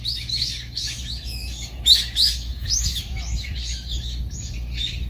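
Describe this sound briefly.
Many small birds chirping and calling over one another in quick, high notes.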